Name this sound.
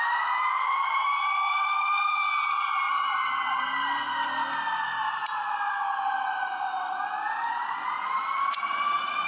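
siren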